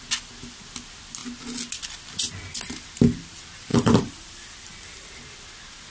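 Small clicks and rustles of hands wrapping floral tape around a mizuhiki flower's wire stem, with a couple of dull knocks a little over two and a half and three and a half seconds in. The handling stops about four seconds in.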